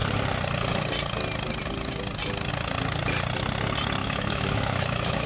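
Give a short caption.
Miniature tractor's engine sound running steadily, a low continuous rumble with a few faint ticks over it.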